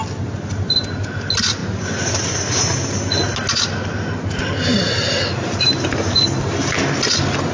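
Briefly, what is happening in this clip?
Light scrapes and sharp little clicks of a hand spatula spreading and smoothing metal repair putty over a patched joint on a finned pipe, coming irregularly, with a steady faint hum underneath.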